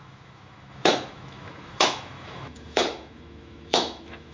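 Slow hand clapping, one sharp clap about every second, five claps in a row.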